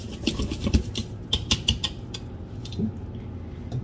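Whisk stirring cake batter in a mixing bowl: a quick run of light clicks and taps against the bowl, thinning out to a few scattered taps in the second half.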